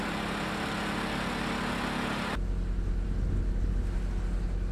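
Engine running steadily under a hiss. About two and a half seconds in, the sound cuts to a deeper, heavier rumble.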